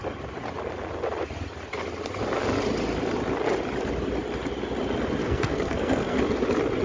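Motor scooter being ridden along a road: steady engine and road noise with no break.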